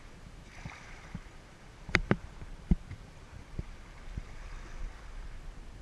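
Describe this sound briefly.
Shallow seawater lapping and sloshing close to the microphone over a steady low rumble, with wind on the microphone.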